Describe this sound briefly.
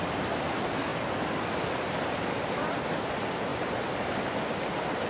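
River rapids rushing and churning over rocks: a loud, steady roar of white water.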